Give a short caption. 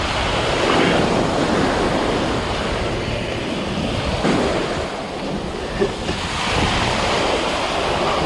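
Surf washing on a sand beach, with wind buffeting the microphone and a few brief clicks.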